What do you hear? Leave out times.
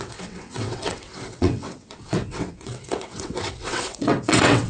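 Scissors cutting through the paper and tape wrapping of a parcel, with paper crinkling and tearing in short snips and rustles.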